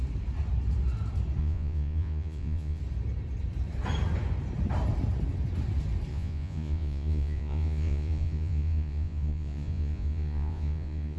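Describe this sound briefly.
Covered hopper cars of a freight train rolling past: a steady, loud low rumble of steel wheels on rail.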